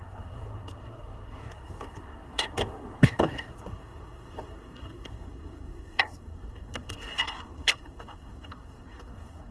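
Tennis rackets and a racket case being handled and passed from hand to hand: scattered light clicks, clinks and knocks, the loudest cluster about three seconds in, over a low steady hum.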